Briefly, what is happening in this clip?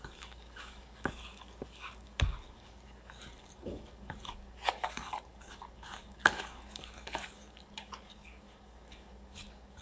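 A plastic bench scraper cutting and scraping through a crumbly flour, cocoa and butter mixture in a glass bowl, with scattered sharp taps of the scraper against the glass.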